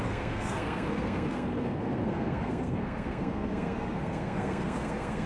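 Ilyushin Il-78 tanker's four D-30KP turbofan engines at takeoff power during the takeoff roll, giving a loud, steady jet noise that is heaviest in the low end.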